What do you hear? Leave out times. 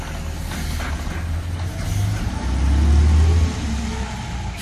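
Garbage truck's diesel engine running steadily.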